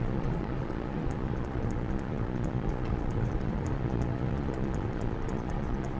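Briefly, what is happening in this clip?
Stylus tapping and clicking on a pen tablet while handwriting.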